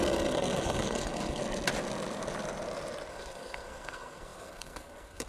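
Skateboard wheels rolling on rough asphalt: a steady rumble that slowly fades. There is a sharp click about two seconds in and another near the end.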